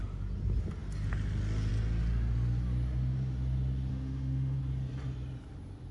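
Gree GWH12MA inverter air conditioner's outdoor unit running with a loud, steady low hum of several tones, which drops away near the end.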